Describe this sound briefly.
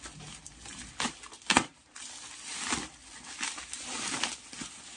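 Plastic bubble wrap being cut open, pulled off and crumpled by hand: irregular crinkling with sharp crackles and rips.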